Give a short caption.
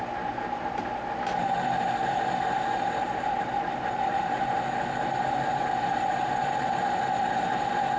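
Victor lathe running under power, turning a spray-welded motor shaft with a carbide insert.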